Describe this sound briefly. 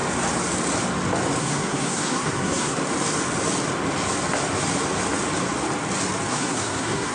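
Ground urad dal paste sizzling steadily as it fries in oil in a nonstick pan, stirred and scraped with a spatula.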